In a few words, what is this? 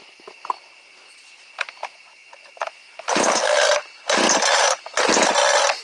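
chainsaw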